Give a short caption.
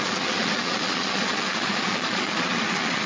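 Steady running noise of a train at speed, heard from inside a Vivalto double-deck passenger carriage, with a few faint ticks.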